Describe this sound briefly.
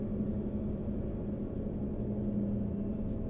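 Setra S415 NF low-floor city bus's diesel engine running under way.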